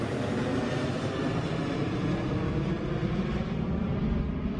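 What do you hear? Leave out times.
Jet engines of a Lion Air Boeing 737 at climb power just after takeoff, loud and steady, their whine slowly falling in pitch as the plane passes overhead and moves away.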